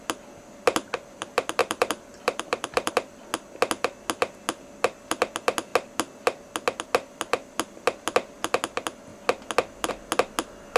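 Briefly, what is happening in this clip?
Telegraph key clicking as Morse code is tapped out by hand: quick, irregular groups of sharp clicks with short gaps between them, over a faint steady tone.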